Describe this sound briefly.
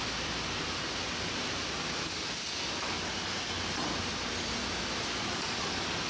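Steady industrial background roar: an even rushing noise with a low hum underneath.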